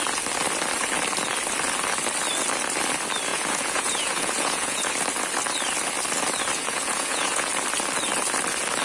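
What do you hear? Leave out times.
Rain falling steadily.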